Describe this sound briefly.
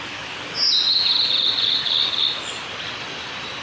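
Male blue-and-white flycatcher singing.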